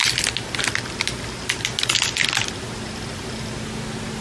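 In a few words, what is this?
cat toy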